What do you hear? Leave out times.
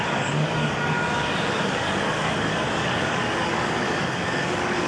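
Dense city junction traffic: a steady din of auto-rickshaws, buses, trucks and cars running, with short horn honks again and again throughout.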